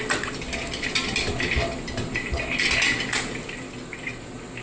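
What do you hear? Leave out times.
Metal tongs clinking against a stainless steel bowl and ice cubes as blanched cabbage leaves are swished through an ice-water bath, with a little water sloshing.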